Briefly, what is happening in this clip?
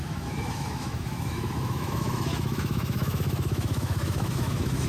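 A motor vehicle engine passing close by in street traffic.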